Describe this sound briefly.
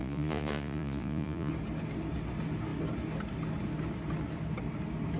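Wire whisk stirring a batter in a stainless-steel bowl.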